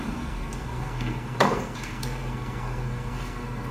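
Handling of a large framed wall clock: one sharp knock about one and a half seconds in, with a few faint clicks around it, over a steady low hum.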